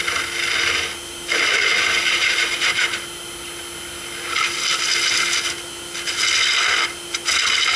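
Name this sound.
wood lathe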